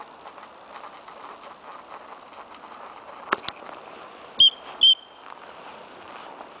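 Two short, loud blasts on a dog handler's whistle, about half a second apart, over the steady swish and rustle of someone moving through long grass. Two sharp clicks come just before the blasts.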